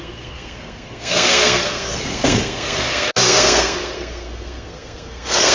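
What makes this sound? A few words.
power drill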